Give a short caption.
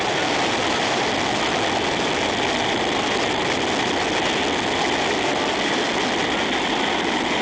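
Long March 2F rocket's engines running at full thrust as it lifts off the pad: a steady, even noise with no breaks.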